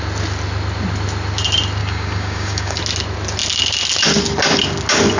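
Heavy winch trucks' diesel engines running low and steady in the background, with a couple of light metallic clinks; near the end a series of sharp knocks starts, about two a second, louder than the engine.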